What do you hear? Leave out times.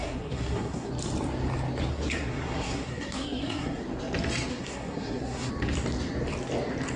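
Close-miked chewing of rice and yellow dal eaten by hand, with many small, irregular wet clicks and smacks of the mouth and a few soft squelches of fingers in the rice.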